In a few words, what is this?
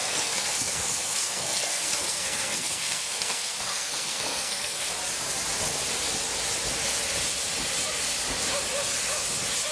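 steam locomotive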